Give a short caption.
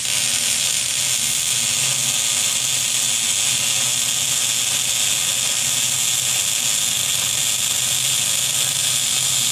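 Arc welding a steel tailgate latch bracket onto a dump truck body.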